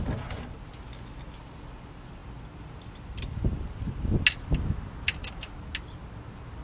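Ratchet wrench and socket clicking and clinking on the oil drain plug as it is threaded back into the oil pan, a handful of sharp metallic clicks in the middle with some dull knocks of handling.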